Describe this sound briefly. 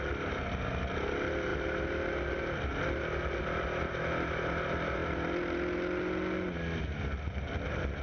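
Wingless sprint car engine at race speed, heard from on board the car.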